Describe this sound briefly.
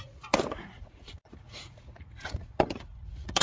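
Clicks and knocks of metal parts being handled around a Prius hybrid battery's sheet-metal cover, about a dozen separate hits.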